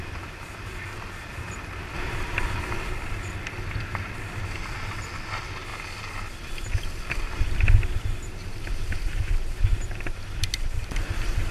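Wind buffeting the microphone of a bike in motion, loudest about seven seconds in, over the tyre noise and small rattles and clicks of a Surly Mukluk fat bike rolling along a gravel path.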